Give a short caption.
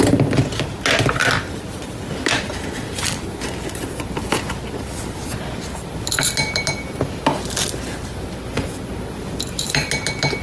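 Scattered clicks, knocks and clinks of kitchen handling: a plastic container of rolled oats opened and its lid set down, and oats measured into a ceramic bowl.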